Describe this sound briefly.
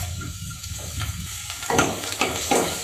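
Chopped garlic sizzling in hot oil in a non-stick kadhai for a tadka, while a wooden spatula stirs and scrapes across the pan.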